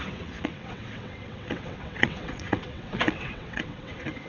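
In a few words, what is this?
sheep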